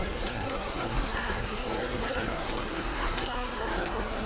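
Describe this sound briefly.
Wind blowing across the microphone of a moving road bike, mixed with its tyres rolling on asphalt: a steady noise with a deep rumble underneath.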